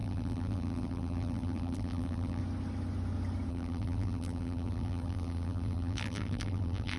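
A boat's engine idling, a steady low hum that holds even throughout. A few sharp clicks and knocks come in the last two seconds.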